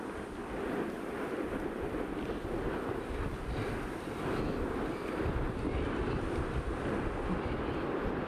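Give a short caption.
Loud wind buffeting the microphone over a steady rushing rumble, as a board slides fast down the loose volcanic gravel slope of a volcano.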